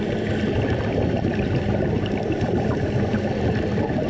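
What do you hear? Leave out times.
Underwater ambient noise picked up through a camera's waterproof housing: a steady, muffled low rumble with a fine crackle over it.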